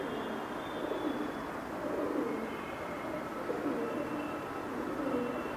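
Bird calls, and one sharp click near the end.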